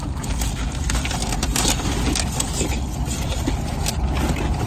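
Scattered light clicks and rustles of people biting into and handling food, over a steady low hum of a vehicle idling.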